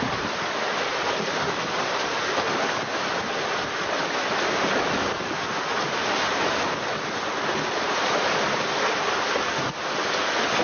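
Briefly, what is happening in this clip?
Steady rush of wind on the microphone and water streaming past the hull of a Telstar 28 trimaran under sail.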